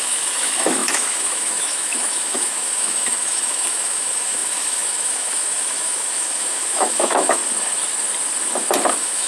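Steady high-pitched chirring of crickets, with a few brief knocks and splashes as oars are worked in the oarlocks of an aluminum rowboat, the loudest about three-quarters of the way in.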